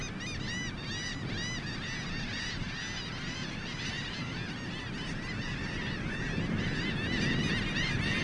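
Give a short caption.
A large mixed flock of shorebirds, ruddy turnstones and red knots, calling without pause.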